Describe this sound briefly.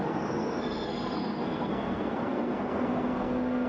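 Madrid Metro train running on the rails with a loud, steady rumble.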